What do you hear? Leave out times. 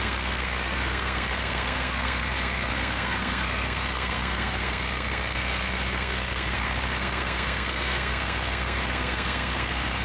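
New Holland Dabung 85 tractor's four-cylinder diesel engine running steadily under load, driving a PTO-powered wheat straw chopper whose whir and rush of straw mix with the engine.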